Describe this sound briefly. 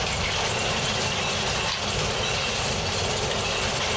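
Bottling machine on a mineral water line running steadily: a constant high whine over hiss.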